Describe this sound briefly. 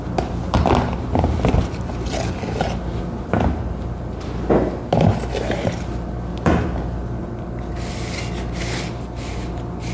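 Metal cake spatula scraping and tapping against a plastic container and the cake plate while spreading frosting.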